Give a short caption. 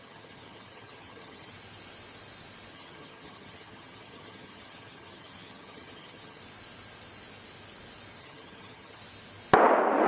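Steady hiss of a light twin's cockpit intercom and radio audio feed during the climb.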